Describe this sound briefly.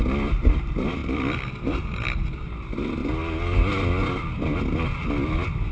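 KTM 200 two-stroke dirt bike engine being ridden hard on a rough trail, close to a handlebar-mounted camera. Its pitch rises and falls again and again as the throttle is worked, with knocks and rattles from the bumps.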